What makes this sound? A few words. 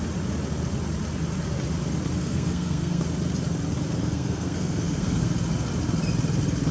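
background hum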